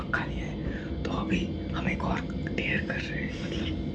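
A person whispering, with a faint steady hum underneath.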